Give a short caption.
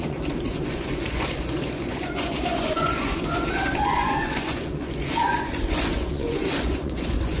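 Clothes and packing bags rustling and crinkling as they are handled and packed into a suitcase, in many short irregular bursts over a steady low hum.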